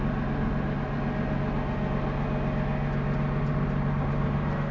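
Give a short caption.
Tow truck's engine running steadily with its boom hydraulics working while it lifts a heavy articulated tractor.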